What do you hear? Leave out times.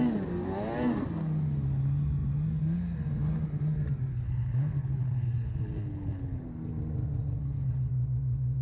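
Snowmobile engine running at a steady speed.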